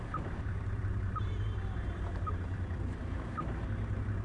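VHF radio-tracking receiver beeping: short, high beeps a little over a second apart, the pulsed signal from a radio-collared animal picked up through a handheld Yagi antenna. Under it runs a steady low rumble.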